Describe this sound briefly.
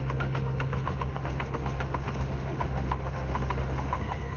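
Diesel engine of a Komatsu D20P small crawler bulldozer running steadily under load as it pushes dirt.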